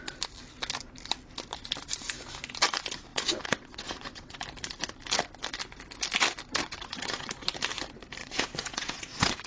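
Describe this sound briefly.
Pokémon trading card booster pack wrapper being torn open and crinkled by hand: a long run of sharp crackles.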